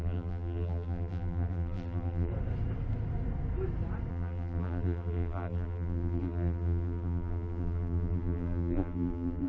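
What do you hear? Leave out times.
Hyundai Rotem Hyderabad Metro train heard from inside the coach as it runs along the elevated line and slows into a station. There is a steady low rumble, with an electric whine of several tones that slowly shifts in pitch, and a few sharp clicks.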